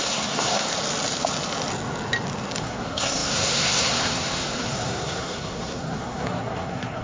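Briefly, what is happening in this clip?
Pre-cooked potatoes and scrambled eggs sizzling in a pan on a Primus camp stove.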